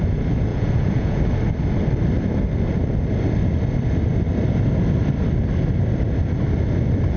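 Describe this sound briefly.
1985 Honda CBX 750P's air-cooled inline-four running steadily under way, heard through heavy wind and road noise. The sound dips briefly a few times in the latter part.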